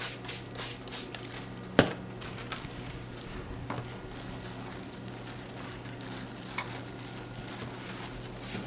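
A trigger spray bottle misting water in quick squirts, about four a second, stopping after a second and a half; a sharp knock about one and a half seconds in, then faint handling sounds over a steady low hum.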